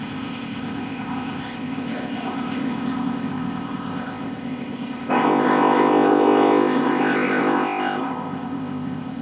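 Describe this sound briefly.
Freight train cars rolling past with a steady rumble and rattle.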